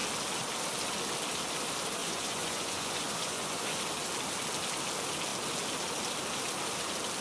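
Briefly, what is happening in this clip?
Continuous rain falling, an even, unbroken hiss that holds steady without letting up.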